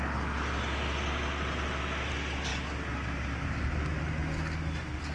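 KAMAZ truck's diesel engine running steadily, a low rumble, with a faint steady hum joining in about three and a half seconds in.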